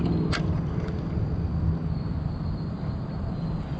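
Low wind rumble on the microphone, with one sharp click about half a second in.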